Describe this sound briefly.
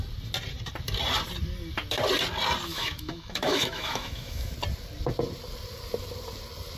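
Meat frying and sizzling in an aluminium pot over a wood fire, with a metal ladle clinking and scraping against the pot at irregular moments and a few short louder rushes. Chopped onion is tipped into the pot from a wooden board.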